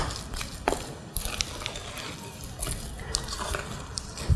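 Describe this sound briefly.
A spatula stirring flour into thick pumpkin purée in a glass bowl.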